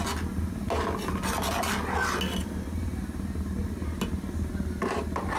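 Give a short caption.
Metal ladle scraping and stirring along the bottom of a metal pot of simmering milk, rice and khoya for kheer. It comes in three spells of strokes.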